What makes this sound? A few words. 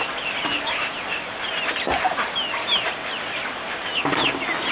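chopping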